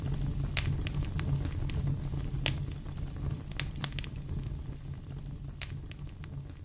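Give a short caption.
Wood fire crackling, with scattered sharp pops over a low steady rumble.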